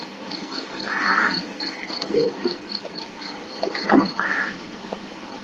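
A cricket chirping steadily and faintly, short high chirps about three to four a second. There is a single sharp knock about four seconds in.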